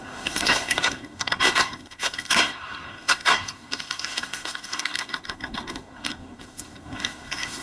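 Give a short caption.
Hard plastic toy rifle and its scope being handled and fitted together.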